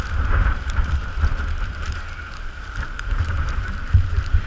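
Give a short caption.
Wind noise on the microphone, with a steady high whine and scattered clicks.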